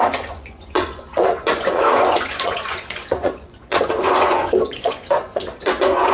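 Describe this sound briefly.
Shallow muddy water sloshing and splashing in the bottom of a plastic drum as a small net is swept through it to catch fish, in irregular bursts.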